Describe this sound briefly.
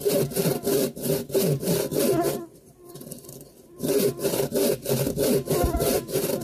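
Silky Gomtaro folding pull saw with a 270 mm blade and coarse teeth cutting through a fallen pine log.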